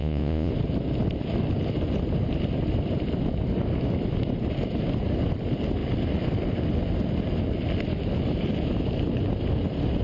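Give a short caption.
Specialized Epic Expert mountain bike descending a loose gravel track: a steady loud rumble of tyres rolling over stones and the bike shaking on the rough surface, picked up through a handlebar-mounted camera with wind on the microphone.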